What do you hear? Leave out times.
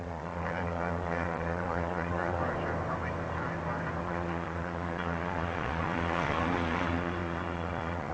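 Boeing 787's GE jet engines running at taxi idle as the airliner rolls slowly along the runway.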